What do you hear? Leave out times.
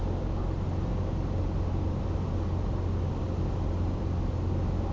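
Cessna 172's piston engine and propeller droning steadily, heard inside the cabin.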